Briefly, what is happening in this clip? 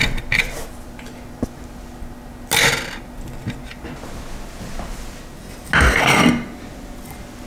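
Small metal lighter parts and tools clinking and tapping on a workbench: an irregular run of about fifteen sharp metallic clinks, some ringing briefly.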